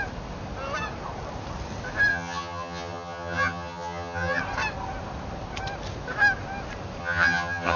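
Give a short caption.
Geese honking.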